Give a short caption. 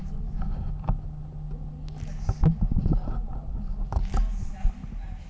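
Meeting-room background: indistinct low voices over a steady low hum, broken by several sharp knocks.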